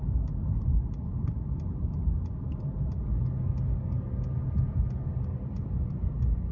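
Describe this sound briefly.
Inside the cabin of a 2015 Mercedes-Benz C300 4MATIC with its turbocharged four-cylinder: engine and road noise as the car slows, a quieter lull while it waits at a stop.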